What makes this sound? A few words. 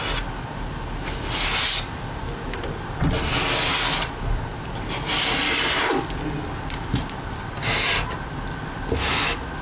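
comb scraping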